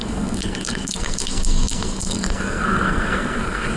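Wet mouth clicks and lip smacks close to the microphone, a quick run of them in the first half, followed by a soft steady hiss, with a faint low hum underneath throughout.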